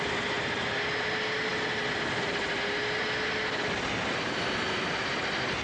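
Handheld power grinder running steadily at speed, grinding off the protruding end of a tube. A constant whine sits over a wide hiss and sags slightly about four seconds in as the tool bears on the work.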